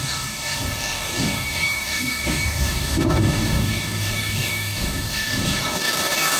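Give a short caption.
Black Hills Central No. 110, a 2-6-6-2T Mallet steam locomotive, moving slowly close by with irregular exhaust chuffs and a steady hiss of steam.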